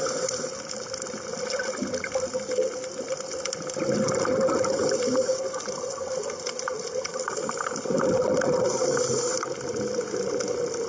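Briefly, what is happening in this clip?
Underwater recording of a scuba diver breathing through a regulator.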